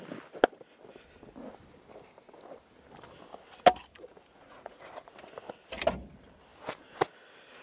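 Split firewood pieces knocking against each other and the steel firebox as they are loaded into a Central Boiler Classic Edge 350 outdoor wood boiler. There are several sharp wooden knocks, the loudest about a second in and about four seconds in, with a quicker few near the end.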